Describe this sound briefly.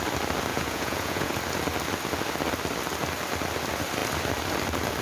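Heavy rain falling steadily on forest leaves and a wet paved path: a dense, even hiss of a tropical downpour.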